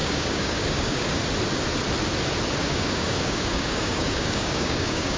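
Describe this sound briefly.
Fast river white water rushing between boulders, with small waterfalls pouring down the rock face: a loud, steady rush of water.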